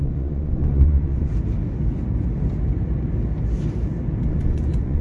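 Steady low rumble of a car heard from inside the cabin, engine and road noise with no voices.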